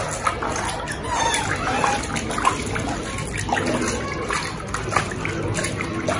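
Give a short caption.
Water splashing and sloshing in a plastic basin as a baby monkey is washed by hand, with a few short high cries from the monkey now and then.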